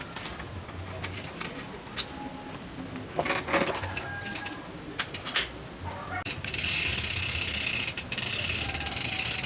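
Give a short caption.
A rooster crows in the background early on, with scattered light metallic clicks of a 12-speed bicycle chain being handled and threaded onto the drivetrain.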